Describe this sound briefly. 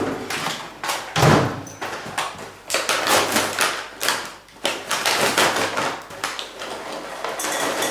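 A few clunks.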